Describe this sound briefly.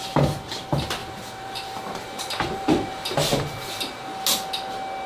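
Irregular footsteps and small knocks as people walk through a doorway, over a steady high-pitched electrical whine.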